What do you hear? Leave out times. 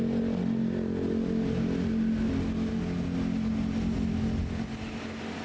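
Diesel-electric locomotive hauling a container freight train.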